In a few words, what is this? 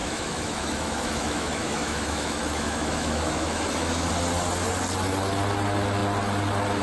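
turboprop aircraft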